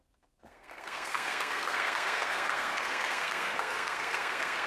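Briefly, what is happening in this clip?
Audience applauding.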